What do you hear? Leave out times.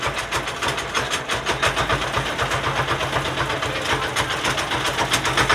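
Engine of a homemade miniature Peterbilt 379 replica truck running as it drives off, with a quick, even pulsing beat.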